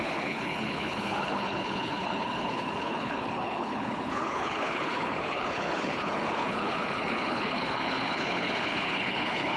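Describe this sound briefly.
Model trucks' onboard sound units playing simulated diesel engine noise as the 1/14 scale trucks drive, over the steady din of a busy hall. The sound changes abruptly a few times.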